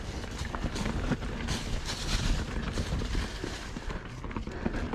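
Mountain bike climbing a leaf-covered dirt trail: knobby tyres rolling and crunching through dry fallen leaves, over a steady low rumble.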